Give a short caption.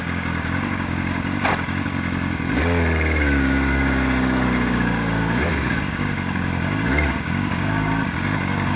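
Motorcycle engines running at idle with a steady note.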